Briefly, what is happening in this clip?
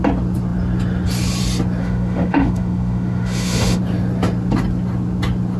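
A lathe tool's edge being stroked on fine 2500-grit wet/dry sandpaper over a glass plate.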